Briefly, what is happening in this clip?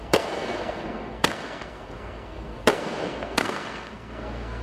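Consumer 200-gram fireworks cake (Dominator Silken Sky) firing its shots in sequence.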